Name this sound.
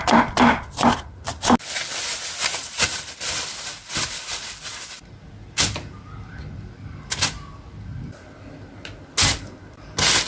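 knife chopping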